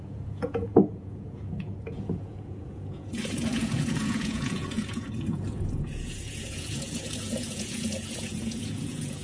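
A knock about a second in, then from about three and a half seconds in, the pasta's hot cooking water is poured from the saucepan through a mesh strainer into a stainless-steel sink, splashing steadily with a brief break partway through.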